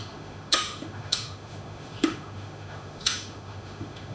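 Kitchen knife cutting pieces out of a watermelon: five short, sharp clicks spaced irregularly about a second apart, each dying away quickly.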